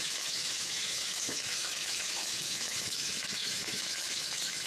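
Hot oil sizzling steadily in a kadai, with a tempering of cumin and mustard seeds crackling and popping in it.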